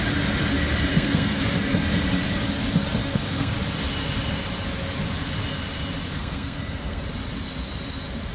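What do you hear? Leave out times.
Class 66 diesel-electric locomotive, its two-stroke V12 engine running steadily as it hauls a rail head treatment train past.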